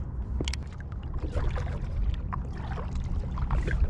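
Kayak paddle strokes: the blade dipping into the water and dripping, in short scattered splashes over a steady low rumble.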